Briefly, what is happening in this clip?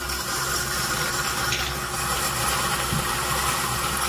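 Electric vegetable shredder motor running while it cuts zucchini into strands.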